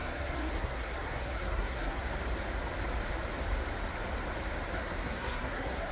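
Creek water rushing steadily over rocks, an even wash of noise, with a steady low rumble underneath.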